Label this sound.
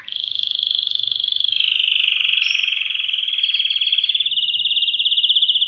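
canary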